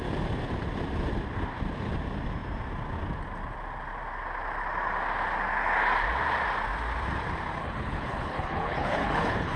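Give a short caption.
Subaru BRZ tS on the move, heard from a camera mounted outside on the car: summer tyres hissing on wet pavement with wind noise over the microphone.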